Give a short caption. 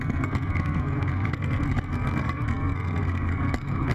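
Longboard wheels rolling at speed over coarse asphalt, a steady, muffled rumble picked up by a camera mounted on the deck.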